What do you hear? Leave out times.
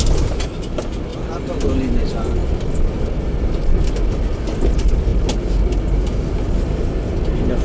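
Road noise heard from inside a moving bus: a steady low rumble of engine and tyres in traffic and through a tunnel.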